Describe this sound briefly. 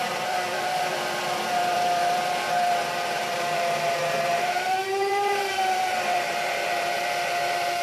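Black & Decker plunge router with a 3/4-inch straight bit cutting a dado in wood: a loud, steady motor whine whose pitch wavers up and down as the cut goes on.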